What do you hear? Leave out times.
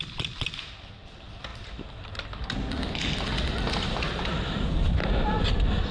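Airsoft electric rifle (AEG) firing short full-auto bursts of rapid clicking shots.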